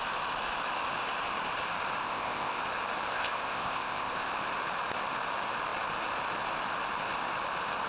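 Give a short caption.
Rainwater runoff overflowing a stepped masonry dam and rushing down its spillway.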